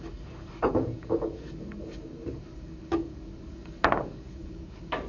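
Billiard balls clicking on a cone-billiards table: a run of about six sharp knocks as a shot is played and the balls strike each other and the cushions, the loudest about four seconds in, over a steady low hum.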